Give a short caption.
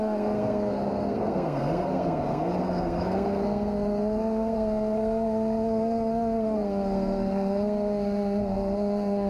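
Quadcopter's SunnySky 2216 brushless motors spinning 9x5 props in flight, a steady whining hum over radio hiss.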